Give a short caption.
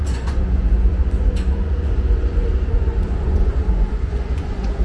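Street ambience by a station bus rotary.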